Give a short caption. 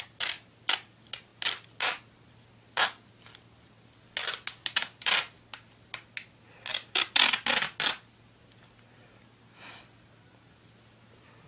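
Clear sticky tape (Sellotape) being pulled off the roll and wrapped around the head in many short, scratchy rips that come in bursts.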